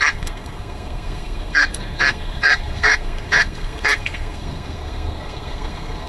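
Ducks quacking: short nasal quacks, two at first, then a run of six at about two a second, then a quick pair near the end.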